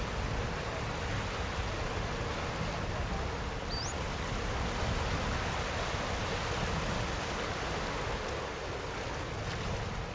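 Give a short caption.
Ocean surf: small swells washing over kelp-covered rocks below a cliff, a steady rush of water.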